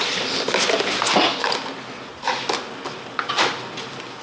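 Plastic takeaway containers being handled: irregular light clicks and knocks as they are pulled from a stack and set down on a bench, loudest about one and a half seconds in.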